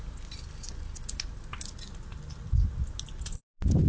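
Scattered faint crackling from burning rubbish over a low wind rumble on the microphone. A dull thump comes near the end, then the sound briefly drops out and returns as louder rumbling.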